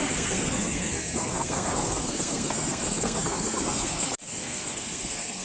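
Waterfall's rushing water, a loud, steady noise with no pitch. It cuts out for an instant a little over four seconds in, then carries on slightly quieter.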